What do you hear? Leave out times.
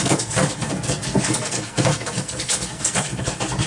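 Boat engine running steadily at idle, a low hum with frequent small knocks and rattles over it.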